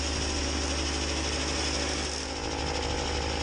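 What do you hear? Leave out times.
Kubota B2601 compact tractor's three-cylinder diesel running steadily under load, driving a Land Pride B2782B front snowblower through its mid PTO as it chews through deep snow and throws it out the chute.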